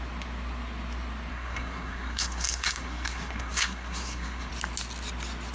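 Clear plastic film crinkling and crackling in gloved hands: a run of sharp crackles starting a little over one and a half seconds in and lasting about three seconds, under a steady low hum.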